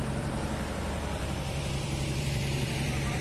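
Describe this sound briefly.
Steady mechanical hum with a low drone, like an engine running at idle, with faint voices behind it.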